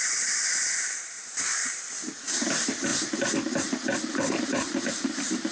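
Chopped tomatoes sizzling in hot oil with onions in a frying pan, a loud hiss that drops away after about a second and a half. Then a spatula stirring and tossing the pan, a quick run of scrapes and knocks, several a second.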